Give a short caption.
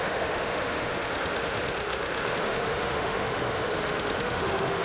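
Farmall Super C tractor's four-cylinder engine running steadily under load as it drags a rear blade through loose dirt.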